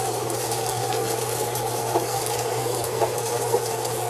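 Meat sizzling steadily in a cast iron pan over a constant low hum, with a few light knife taps on a cutting board as pork is sliced.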